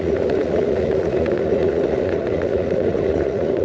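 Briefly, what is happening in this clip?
Bicycle rolling steadily on an asphalt road, picked up by a camera on the handlebars: an even rolling noise from the tyres and road, with light rattling from the bike running through it.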